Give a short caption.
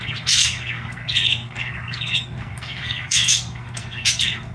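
Pet budgerigars chattering steadily, with frequent sharp, high chirps at irregular intervals.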